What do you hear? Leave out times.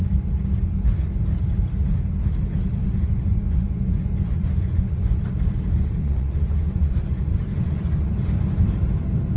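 GE90-115B turbofan engines of a Boeing 777-300ER heard from inside the cabin over the wing: a loud, steady, deep rumble that holds an even level throughout.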